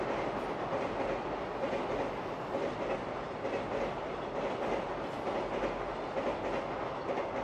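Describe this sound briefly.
JR Freight container train passing at speed, its wagons' wheels running over the rails in a steady, loud clatter.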